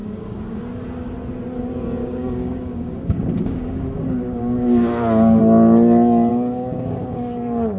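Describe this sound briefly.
Subaru Impreza WRX STI rally car's turbocharged boxer flat-four running high in the revs as the car drifts, tyres sliding.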